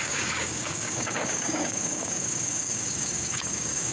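Insects chirring in a steady, high-pitched outdoor chorus, with a few faint clicks from handling utensils at the table.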